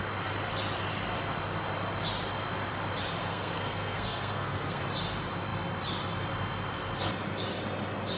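Steady low hum of outdoor background noise, with short high chirps from a small bird about once a second.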